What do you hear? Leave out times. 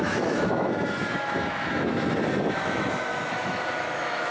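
Fire engines going by.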